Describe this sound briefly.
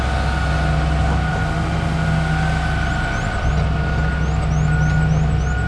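John Deere tracked hydraulic excavator working.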